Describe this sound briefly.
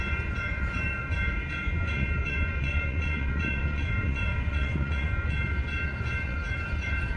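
Railroad crossing warning bell ringing over and over without a break, over the low rumble of a BNSF diesel locomotive idling.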